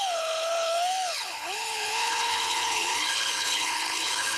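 Angle-head air die grinder with a cone grinding stone running at free speed: a loud, high whine over air hiss. Its pitch dips sharply and recovers about a second in, then holds steady.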